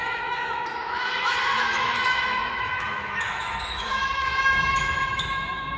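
A handball bouncing and striking the sports hall floor, with scattered sharp thuds echoing in the hall. Underneath is a steady high-pitched whine with overtones.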